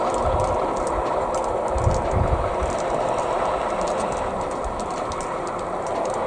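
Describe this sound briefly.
Steady hum of a quadcopter drone's propellers, with wind buffeting the microphone now and then and scattered faint clicks.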